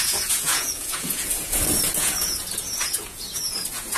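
Pigeons flapping their wings in short, irregular flurries, the loudest about two seconds in.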